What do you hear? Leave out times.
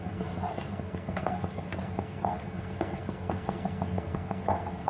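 A wooden spatula stirring thick kadhi with pakoras in a dark frying pan: scattered knocks and clicks against the pan.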